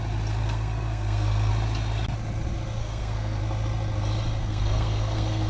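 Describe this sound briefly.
Eicher 551 tractor's diesel engine running steadily at low revs, beside a JCB backhoe loader's diesel.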